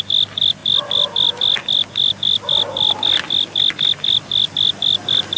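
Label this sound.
cricket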